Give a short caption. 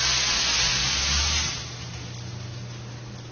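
Hot fat and drippings sizzling in the pan used to sear a chuck roast, on a gas burner that is still lit, with a few light clinks of cookware.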